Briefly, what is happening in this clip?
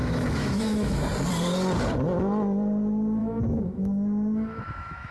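Rally car engines accelerating hard through the gears, the pitch climbing and dropping back with each upshift, over several runs.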